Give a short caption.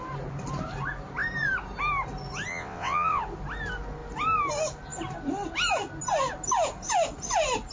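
Newborn puppy crying, with a newborn lying apart from its litter.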